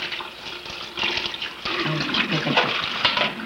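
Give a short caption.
Tap water running and splashing into a sink, coming and going unevenly.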